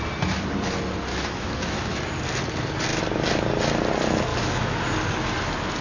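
Street ambience dominated by road traffic: a steady wash of passing vehicles that starts abruptly just after the beginning, swelling a little between about three and four and a half seconds in as one vehicle passes closer.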